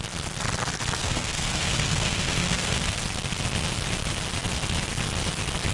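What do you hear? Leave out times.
Pharaoh's Secret fountain fireworks burning: a steady hiss of spraying sparks thick with rapid crackling pops.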